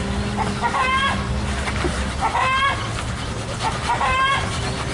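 A chicken calling three times, each call short and about a second and a half apart.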